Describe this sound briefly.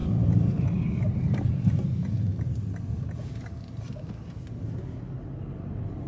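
Car driving slowly, heard from inside the cabin: a steady low engine and road rumble with a few faint ticks.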